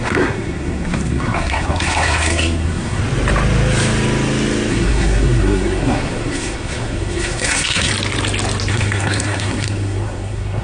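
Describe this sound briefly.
Water splashing and trickling as a baby monkey is bathed.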